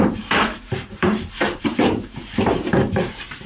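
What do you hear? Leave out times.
Long, thin wooden rolling pin (oklava) rolling and rubbing over yufka dough on a round wooden pastry board, with repeated irregular knocks of wood on wood as the sheet is rolled out thin.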